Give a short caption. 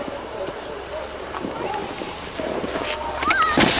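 Outdoor voices calling out, unclear and off-microphone.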